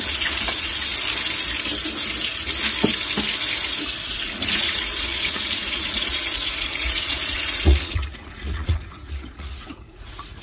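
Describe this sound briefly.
A sponge scrubbing a kitchen sink, with scattered rubbing and light knocks.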